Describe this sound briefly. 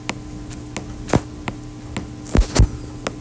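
Stylus tip tapping on a tablet's glass screen as dots are drawn: about a dozen short, sharp clicks at uneven intervals.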